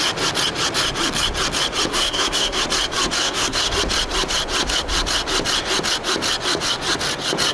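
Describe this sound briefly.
Bahco Laplander folding saw cutting through a green log in quick, even push-pull strokes.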